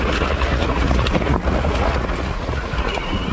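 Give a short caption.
A mountain bike running fast along a rough trail: wind buffeting the microphone and the tyres rumbling and rattling over stony ground.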